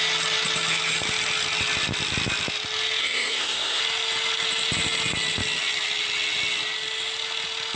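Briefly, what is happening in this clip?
Angle grinder fitted with a thin steel-cutting disc, cutting through a piece of steel: a steady motor whine with the harsh grinding of the disc on metal.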